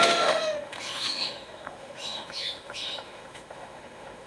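A rooster's crow trails off in the first half-second, followed by several short, separate bird chirps over the next two seconds.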